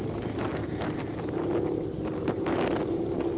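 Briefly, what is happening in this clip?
A large pack of cruiser motorcycles riding together, many engines running loudly at once.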